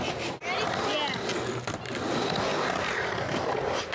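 Skateboard wheels rolling over the concrete of a bowl, a steady rough rumble, with a sharp clack near the start and another a little under two seconds in.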